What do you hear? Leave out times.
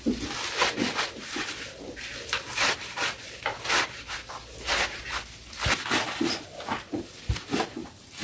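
Fresh leafy greens being cut on a floor-mounted curved blade (boti): a quick, irregular run of crisp slicing snicks and leaf rustling.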